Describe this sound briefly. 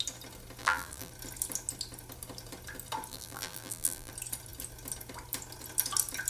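Water dripping from a leak: faint, irregular drops falling one after another, sometimes in quick clusters, over a steady low hum.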